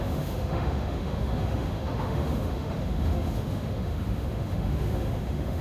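Steady low rumble with a light hiss above it, no distinct events: the background noise of a metro station, heard on the way down the escalator.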